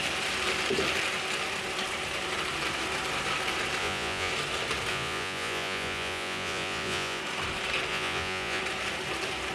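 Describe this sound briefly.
Roomba i8+ robot vacuum running steadily over scattered Rice Krispies cereal, a dense mechanical clatter as it picks up the dry cereal.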